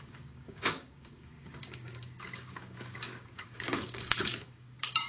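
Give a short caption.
Clicks, knocks and a metallic clink as test leads and alligator clips are handled at a bench power supply.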